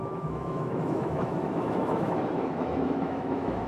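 Steam train hauled by steam locomotive C57 180 passing over a level crossing, its wheels clattering on the rails and growing louder, with steady ringing tones over the rumble.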